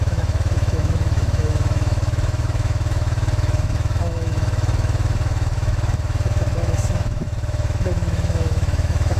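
Small motorcycle engine running steadily under way, heard from on board, with a brief dip in loudness about seven seconds in.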